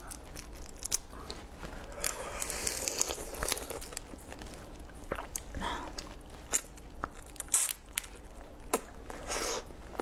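Shells of large marinated prawns crackling and tearing as they are pulled apart by hand and bitten, with many sharp clicks and wet chewing.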